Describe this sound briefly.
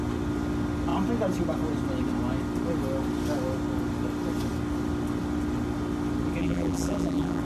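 A steady mechanical hum with several fixed tones, like a motor running without change.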